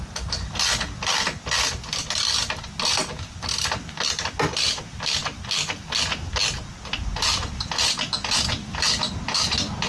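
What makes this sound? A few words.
ratchet wrench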